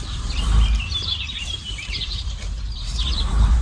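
Small birds chirping and twittering over a low, uneven rumble that swells twice, taken for a distant tractor working.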